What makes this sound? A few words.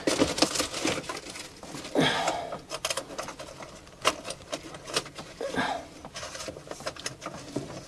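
cable handling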